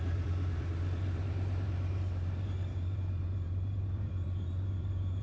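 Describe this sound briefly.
Tank's engine running steadily under way, a loud, deep, continuous drone with rumble, heard up close from on top of the moving tank.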